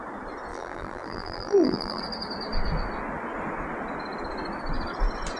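Steady rushing noise of wind and open air at the top of a tower, with a short falling bird call about one and a half seconds in and a few knocks.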